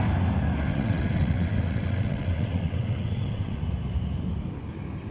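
Double-decker coach's diesel engine running as the bus drives away, a low rumble that slowly fades.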